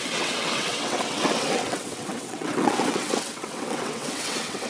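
Rushing scrape of edges sliding over packed snow as the rider carrying the phone moves down the slope, mixed with wind on the microphone. The noise is steady, with louder surges about one and a half seconds in and again about three seconds in.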